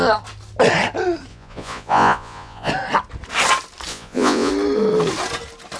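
A person's voice making short wordless vocal sounds, then one drawn-out moan about four and a half seconds in.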